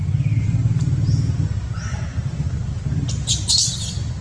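Baby monkey giving faint, high, sliding squeaks, then a short burst of loud, shrill, harsh screeches about three and a half seconds in. A steady low hum runs underneath.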